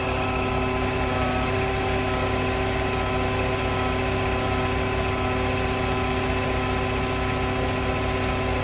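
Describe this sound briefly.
Cement mixer truck's diesel engine idling steadily, with several steady whining tones held over the engine note.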